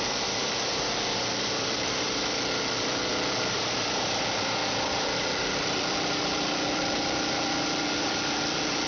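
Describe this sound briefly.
Steady, loud mechanical din of a PET bottle recycling and washing line in operation: electric motors, belt and screw conveyors and washing units running together, with a few steady tones over the noise.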